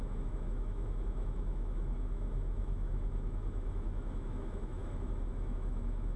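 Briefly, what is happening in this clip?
Car driving, heard from inside the cabin: a steady low rumble of engine and road noise.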